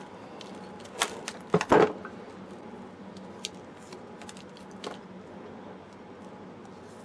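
A few sharp clicks and snaps, the loudest about one and a half seconds in, then a couple of faint ticks: pliers breaking the waxed cardboard casing off an old paper-and-foil capacitor.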